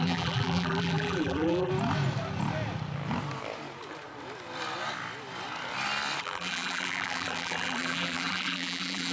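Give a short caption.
Enduro dirt bikes revving hard off-road. The engine pitch repeatedly climbs and drops with throttle and gear changes as they accelerate up a dirt trail.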